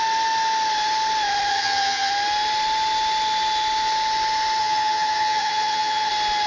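Angle-head drill with a 1/4-inch bit running steadily as it drills out a stripped bolt hole in an engine's intake manifold, opening it to size for a Heli-Coil tap. It starts suddenly and holds a steady whine over a hiss, dipping slightly in pitch about a second in.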